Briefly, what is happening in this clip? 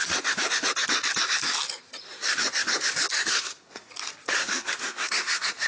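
Sandpaper wrapped round a wooden block scrubbed rapidly back and forth against the edge of a round disc.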